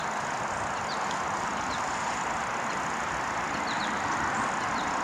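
Steady outdoor hiss of river and wind ambience, with about a dozen faint, short, high chirps of small birds scattered irregularly through it.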